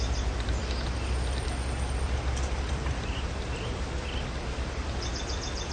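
Outdoor ambience: a steady low rumble and even hiss, with a short train of about five rapid high chirps at the start and another near the end.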